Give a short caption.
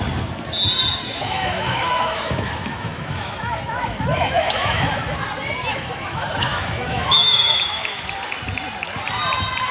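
Busy volleyball gym in a large hall: many overlapping voices of players and spectators calling and cheering, with ball hits and bounces on the hardwood floor. Several short high referee whistle blasts sound through it.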